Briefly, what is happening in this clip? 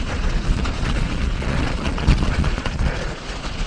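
Mountain bike ridden fast down a wet, muddy, rough trail: a steady rush of wind on the microphone with a deep rumble, tyres working through mud, and sharp knocks and rattles from the bike over rough ground.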